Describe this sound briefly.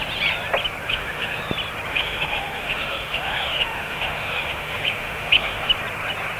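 A large flock of shorebirds calling all at once.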